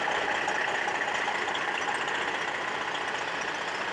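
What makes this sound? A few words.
truck engine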